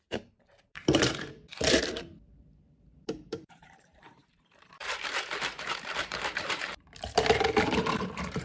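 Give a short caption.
Drink-making sounds.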